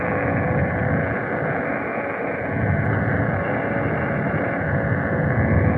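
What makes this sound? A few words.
vehicle motor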